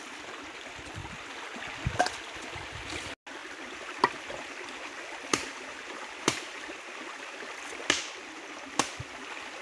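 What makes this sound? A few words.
breaking branches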